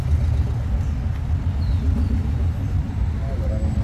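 Road traffic on a nearby street: a steady low rumble of passing cars.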